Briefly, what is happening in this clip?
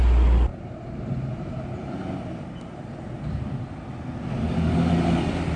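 Hino 500 dump trucks' diesel engines working hard on a dirt haul road, a deep rumble that swells as each truck draws close.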